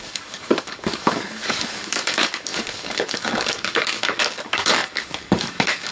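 Clear plastic document pouch being peeled off a cardboard shipping box, crinkling with many irregular sharp crackles, densest about one and a half to two and a half seconds in.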